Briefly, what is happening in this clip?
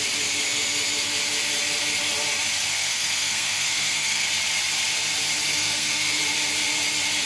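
Steady hiss of air being let slowly back into an evacuated jar through a vacuum pump's valve, bringing it back up to atmospheric pressure.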